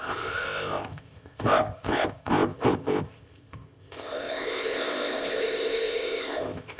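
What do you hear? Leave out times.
Cordless drill driving screws through a subwoofer driver's frame into the wooden baffle.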